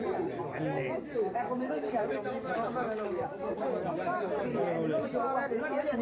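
Overlapping chatter of several people talking at once, with no single voice clear.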